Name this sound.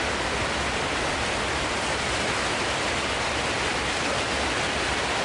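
sea waves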